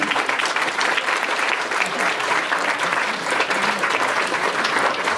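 Audience applauding steadily. The last chord of a nylon-string classical guitar dies away as the clapping begins.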